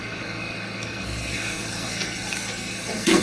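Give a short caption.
Steady low electrical hum of workshop equipment.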